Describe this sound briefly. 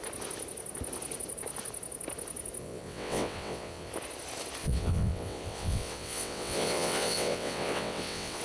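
Footsteps and rustling through long grass as a shot roebuck is lifted and dragged, the carcass brushing through the stems.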